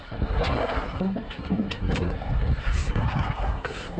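Wind buffeting the microphone over the steady noise of a boat at sea, with several sharp clicks from the baitcasting jigging reel and rod being worked.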